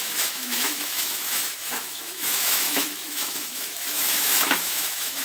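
Thin plastic shopping bag rustling and crinkling as hands dig through it, with a sharp crackle near the end.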